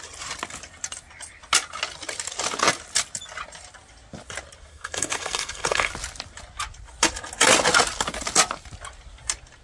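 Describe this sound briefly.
Long-handled hoes chopping into and scraping through stony soil, with loose stones clinking and knocking together in irregular strikes.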